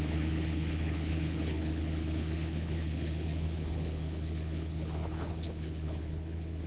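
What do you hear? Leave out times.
Case IH Quadtrac tracked tractor's diesel engine working steadily under load while pulling a plough: a low, even drone.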